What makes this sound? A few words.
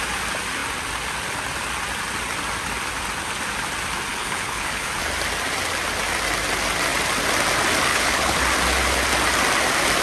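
rain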